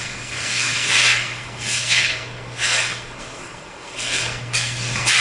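Footsteps scuffing on a tiled floor, about one step a second, with a low steady hum underneath through parts of it.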